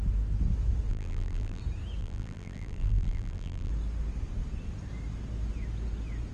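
Wind on the microphone as a low rumble, strongest at the start, with a scatter of short bird chirps through the middle.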